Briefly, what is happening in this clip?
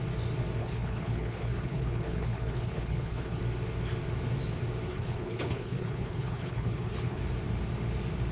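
A steady low room hum throughout, with a few small scattered clicks and taps as a plastic glue bottle and tools are handled on the table.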